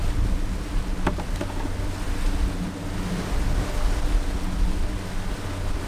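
Boat engine running steadily at trolling speed, with water rushing in the wake and wind buffeting the microphone. A single short click about a second in.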